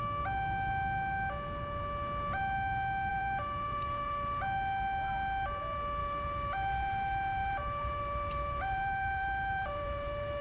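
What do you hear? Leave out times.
Railway level-crossing alarm sounding from its loudspeaker.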